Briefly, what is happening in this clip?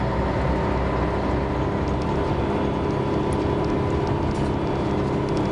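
Scania L113CRB bus heard from inside the passenger cabin while driving: its six-cylinder diesel runs with a steady rumble, and its ZF automatic gearbox whines steadily.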